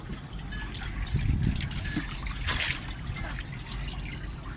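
River water splashing and trickling around a fishing net being hauled in by hand, with a sharper splash about three seconds in.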